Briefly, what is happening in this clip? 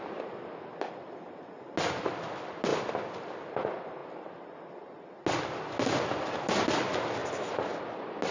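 Aerial fireworks shells bursting in quick succession.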